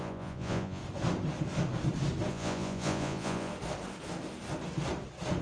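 Stiff stick broom scrubbing a wet metal door in a fast, even run of back-and-forth strokes.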